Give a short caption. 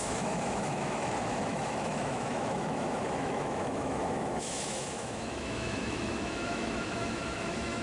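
Seibu 6000 series electric train accelerating away from a platform.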